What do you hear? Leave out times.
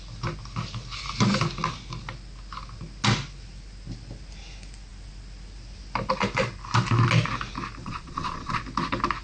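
Clicks, taps and knocks of hands and a screwdriver working on a plastic gel blaster receiver.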